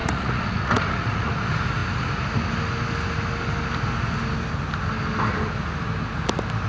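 Excavators' diesel engines running in a steady low rumble, with wind on the microphone. A few short, sharp knocks from the machines at work come about a second in and near the end.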